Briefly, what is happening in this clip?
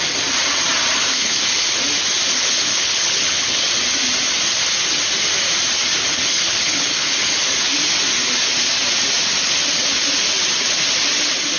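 Steam wands of a CMA Lisa commercial espresso machine blowing steam freely into the air with a loud, steady hiss, the valves opened fully.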